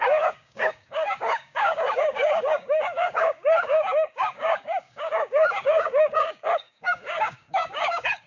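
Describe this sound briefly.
Several small dogs barking rapidly and continuously, overlapping yaps, excited barking at a python they have cornered.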